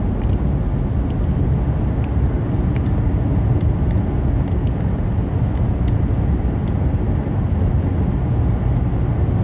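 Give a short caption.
A car driving along a road: steady engine and tyre noise, heaviest in the low end.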